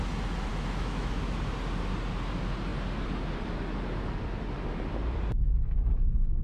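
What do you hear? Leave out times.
Low road and engine rumble inside a Jeep driving a rough dirt forest road.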